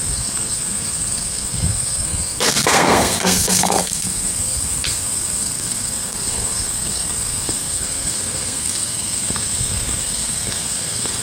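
A vinegar-and-baking-soda bottle bomb going off about two and a half seconds in: a sudden loud burst, then about a second and a half of sputtering spray as the gas and foam blow out. A steady high chorus of insects runs underneath.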